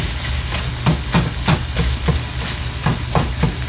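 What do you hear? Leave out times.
A plastic meat chopper striking and scraping through ground sausage and bacon in a nonstick skillet.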